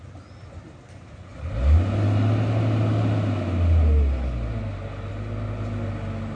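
Diesel engine of a heavy, loaded sugarcane truck revving up sharply about two seconds in as it pulls forward under load. It stays loud for a couple of seconds, then eases back to a steadier, lower running note.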